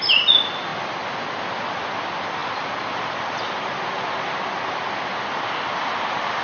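A few short bird chirps in the first half-second, then a steady, even rushing noise.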